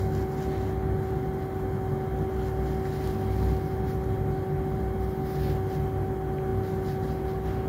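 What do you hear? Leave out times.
Steady electrical hum from an ÖBB electric train standing at the platform: one constant pitch with its octave, over a low rumble.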